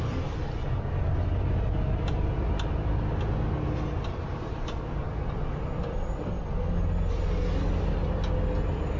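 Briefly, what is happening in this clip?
Volvo FH Aero truck heard from inside the cab while driving slowly: steady low engine and road rumble with a faint steady whine.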